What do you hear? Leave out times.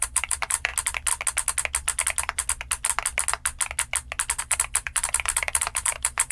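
Fast typing on an MMStudio Class80R2 mechanical keyboard with Gateron EF Grayish tactile switches and KDA-profile PBT keycaps, its built-in solenoid clicking along with the keystrokes.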